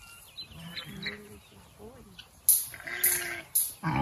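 Sheep bleating: a short bleat about three seconds in, then a loud, long bleat starting near the end.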